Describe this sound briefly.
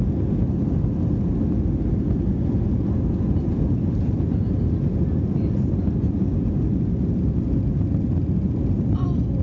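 Airbus A320 jet engines at takeoff thrust, heard inside the cabin during the takeoff roll, with the wheels rolling on the runway.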